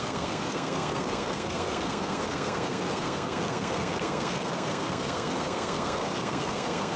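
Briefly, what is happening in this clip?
Steady rain: an even hiss with a few sharper drop ticks.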